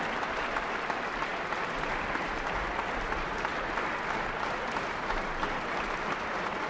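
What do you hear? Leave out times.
Concert-hall audience applauding steadily, a dense even clapping that holds at one level, with a few brief voices heard over it.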